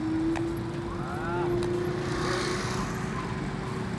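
Busy beach soundscape with quad bikes riding about on the sand: a steady low drone runs throughout over an even rush of surf and wind. Faint voices of people nearby come and go, with a brief call about a second in.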